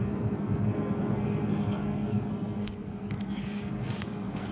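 Steady mechanical hum holding two constant tones over a low rumble, with a couple of light clicks about three and four seconds in.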